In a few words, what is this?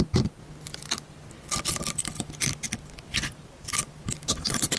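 phone keyboard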